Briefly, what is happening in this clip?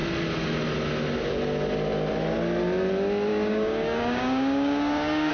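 Inline-four sportbike engine running at mid-to-high revs.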